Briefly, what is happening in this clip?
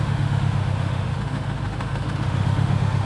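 Saab 9-3's turbocharged four-cylinder engine idling under the open bonnet, a steady low hum that swells slightly in level a few times.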